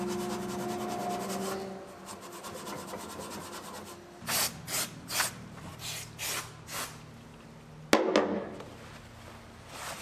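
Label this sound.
scrubbing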